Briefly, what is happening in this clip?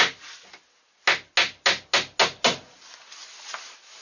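Hammer nailing wooden strips to a wooden wall: two blows.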